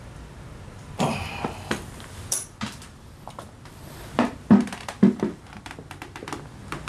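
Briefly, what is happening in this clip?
Metal parts of a scooter starter motor clinking and knocking together as they are handled and fitted.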